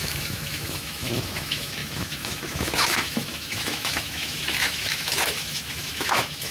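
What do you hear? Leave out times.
Rolled meat roast (rollade) sizzling steadily as it browns in oil and butter in a frying pan.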